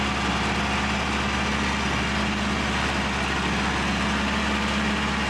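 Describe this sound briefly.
Compact farm tractor's diesel engine running steadily under load while its rear rotary tiller churns a flooded rice paddy.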